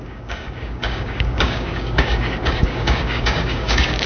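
Chef's knife chopping chives on a bamboo cutting board: a series of sharp knocks of the blade on the board, roughly two a second.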